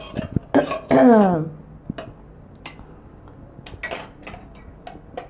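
A person's short throaty vocal sound about a second in: a rough burst, then a voiced sound sliding down in pitch. After it come scattered light clicks and clinks of kitchen utensils and dishes.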